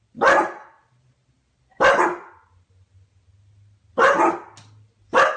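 Dog barking: four single, sharp barks about one to two seconds apart.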